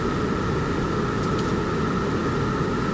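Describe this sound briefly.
Wood-Mizer LT35 band sawmill running, its band blade cutting slowly through hard, dry chestnut oak with a steady whine over the engine.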